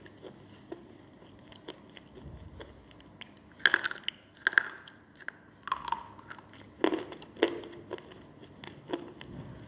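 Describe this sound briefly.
A Balak chaap slate pencil being bitten and chewed: crunchy, sharp snaps and cracks come in irregular bunches, with quieter chewing in between.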